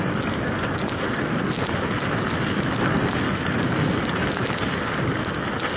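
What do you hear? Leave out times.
Mountain bike tyres rolling over an icy, crusted-snow path.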